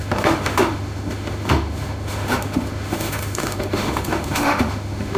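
Roll of cling film being handled in and out of its cardboard dispenser box: a scatter of light knocks and taps.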